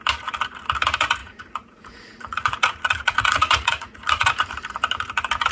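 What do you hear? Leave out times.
Typing on a GK61 60% mechanical keyboard with Gateron Red linear switches: fast runs of clacking keystrokes broken by short pauses.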